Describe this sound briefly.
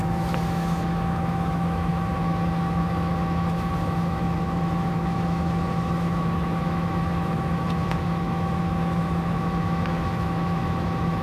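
Steady cabin noise of a Delta Airbus A320 in flight: a loud, even drone of engines and airflow with a steady whine above it, unchanging throughout.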